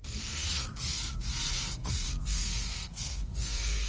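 A steady rasping rub, like fabric or a hand scraping against something close to the microphone, broken by brief gaps about twice a second.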